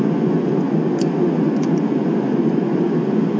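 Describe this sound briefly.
Steady low rumble of constant background noise, with a few faint metallic clicks as the transmission's shift rods and selector parts are handled and fitted.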